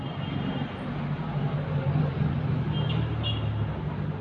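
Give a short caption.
Street traffic with a jeepney's engine passing close, its hum swelling and fading. A few brief high-pitched toots.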